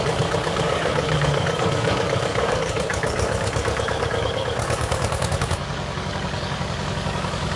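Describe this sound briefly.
A motor running with a rapid, steady rhythmic chugging, its level stepping up and down several times.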